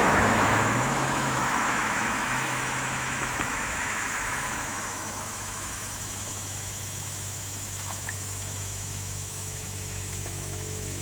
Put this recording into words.
In the side of the road, Traffic Sound, Small village, Bus station, Very hot weather, Zoom H2n MS+ XY